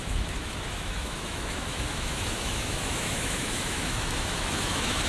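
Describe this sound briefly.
Steady rain falling on an umbrella and wet pavement.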